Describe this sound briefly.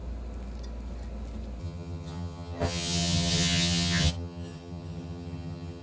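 Rustling and crinkling handling sounds in two spells.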